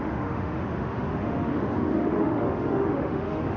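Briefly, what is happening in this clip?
Four-engine jet aircraft passing overhead.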